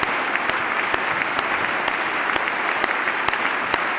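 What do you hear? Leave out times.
Large crowd applauding steadily: dense, loud clapping from many hands, unbroken throughout.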